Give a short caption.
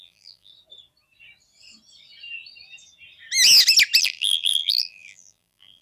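Oriental magpie-robin (kacer) singing in loud bursts of rapid, varied whistles and chattering notes.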